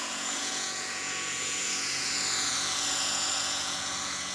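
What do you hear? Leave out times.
Align T-REX 450 electric RC helicopter in an EC-135 scale body flying: the steady whine of its motor and gears over the rush of the rotor blades.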